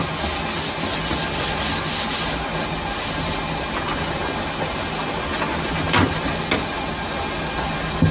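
Paper towel rubbing over a perforated PC case panel in quick back-and-forth wiping strokes, about four a second, followed by a few sharp knocks as the panel is handled, the loudest a double knock near the end.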